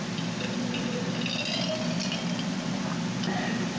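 A quiet sip from a glass mug of an iced cocktail, with a few faint small clicks of ice against glass, mostly around the middle.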